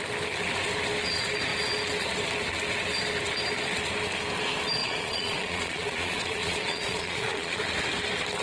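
Tea leaves boiling in water in an aluminium saucepan at a rolling boil: a steady bubbling noise with a faint steady hum beneath it.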